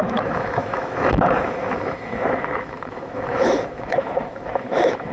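Wind and heavy rain on the camera's microphone: a steady rushing noise with a strong gust about one and a half seconds in and two sharp taps later on.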